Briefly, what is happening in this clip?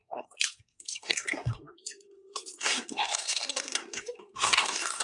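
Close-miked mukbang eating sounds.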